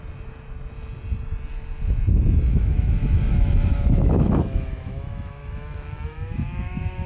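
An RC model plane's Evolution 60 two-stroke glow engine runs steadily in flight, heard from the ground as a distant drone. Its pitch rises about five and a half seconds in as the plane climbs out. Midway a loud rush of low noise covers it for about two and a half seconds.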